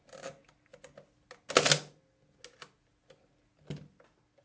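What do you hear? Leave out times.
Sharp mechanical clicks and snaps from the shutter mechanism of a Houghton Ensign Reflex camera being worked by hand.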